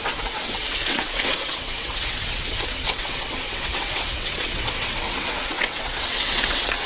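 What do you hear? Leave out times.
Mountain bike ridden over a rough dirt singletrack: a steady rush of wind noise with heavy low rumble, and frequent short clicks and rattles from the bike over the rough ground.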